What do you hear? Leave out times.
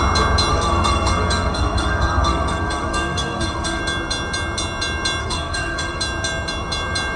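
Railroad crossing bell ringing in rapid, even strokes over the low rumble of a freight train that slowly fades as the train moves away.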